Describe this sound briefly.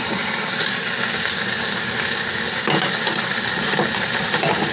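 Scrambled eggs sizzling steadily in a frying pan, with a spatula stirring and scraping them. A few sharp knocks of the spatula against the pan.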